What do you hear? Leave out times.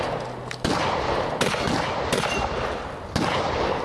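Shotgun fired in a practical-shooting stage.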